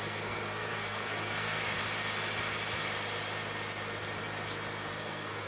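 Tractor engine running steadily under the load of a seven-body chisel plough working the soil, as it drives slowly away. Faint short high-pitched chirps come and go over it.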